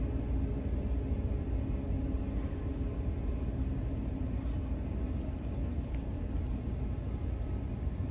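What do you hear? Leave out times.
Steady low rumble of a moving vehicle.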